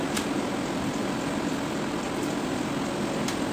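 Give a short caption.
Steady roar of a gas wok burner and kitchen extractor, mixed with hot oil sizzling as thin chip slices deep-fry.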